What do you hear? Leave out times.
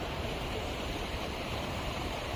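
Steady rushing of flowing water from a hill stream.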